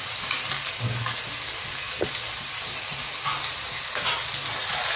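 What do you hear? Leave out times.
Fish cutlets of mashed fish and gram flour frying in hot oil in a kadai: a steady sizzle with scattered small pops and crackles.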